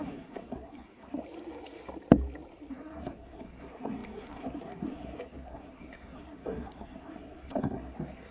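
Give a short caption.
Choppy sea water sloshing and splashing irregularly against the hull of a moving sea kayak.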